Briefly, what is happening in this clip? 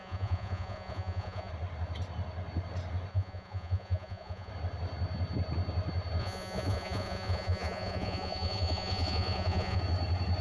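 HGMU-30 diesel-electric locomotive pulling an express train away from a station.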